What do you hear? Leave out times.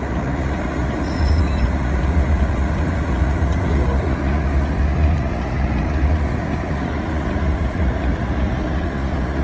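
Steady engine and tyre noise inside a GMC Sierra pickup's cab as it drives through deep snow.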